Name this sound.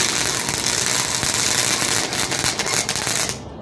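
welder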